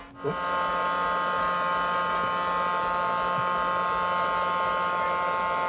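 Handheld hot-air blower (heat gun) switched on about half a second in and running steadily, a constant whine over a rush of air. It is heating a phone's plastic back cover to soften the adhesive so the cover can be lifted off.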